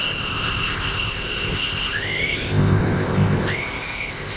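Fighter jet engines receding after take-off: a steady distant rumble with a high whine that fades out about halfway through.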